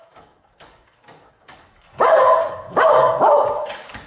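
Cocker spaniel barking: three barks close together about two seconds in, after a quiet start with a few faint ticks.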